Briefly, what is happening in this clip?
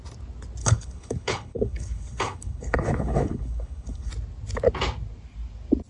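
Clear acrylic stamp block tapping and pressing down on paper as a strawberry stamp is printed over and over, with paper shifting under the hands. Irregular clicks and scuffs.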